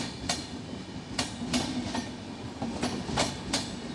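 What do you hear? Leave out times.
Cholan Superfast Express's LHB passenger coaches rolling past at speed, their wheels clicking in quick clusters over the rail joints again and again, over a steady low drone and rumble of the running train.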